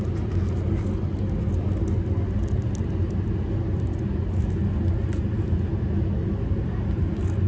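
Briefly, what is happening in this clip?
A steady low rumble that holds evenly throughout.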